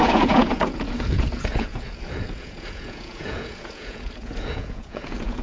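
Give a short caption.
Mountain bike descending a dirt trail: tyres rolling over dirt with a steady rumble, broken by irregular clicks and rattles from the chain and frame over bumps.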